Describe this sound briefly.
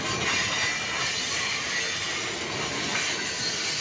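Freight cars rolling past at close range: steel wheels running on the rails, with steady clicking over the rail joints and brief high-pitched wheel squeals.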